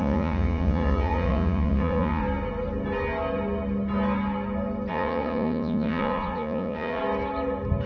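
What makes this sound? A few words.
church bell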